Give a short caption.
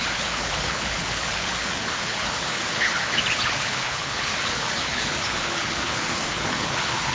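Steady outdoor hiss with a few short, high bird chirps scattered through it.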